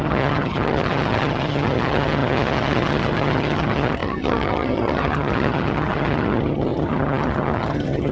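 Loud wind rush on a helmet-mounted camera microphone as a mountain bike speeds down a dirt trail, with scattered knocks and rattles from the bike over the rough ground.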